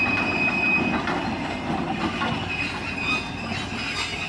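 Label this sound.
diesel train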